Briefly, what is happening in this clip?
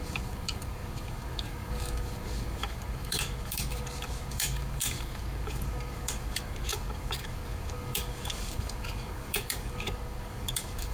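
Razor knife blade chipping and scraping cracked epoxy coating off a wooden pool cue butt.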